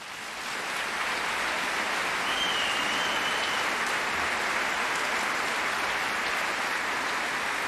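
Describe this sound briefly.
Audience applauding in a concert hall.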